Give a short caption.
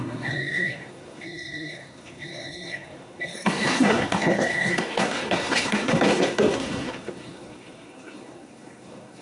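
Ragdoll kittens scrabbling and pouncing on an empty cardboard soda-can box on a tile floor, with scratchy rustles and knocks of the cardboard.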